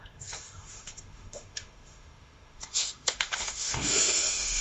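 A book being handled: scattered light clicks and paper rustling, with a louder, longer rustle from about four seconds in.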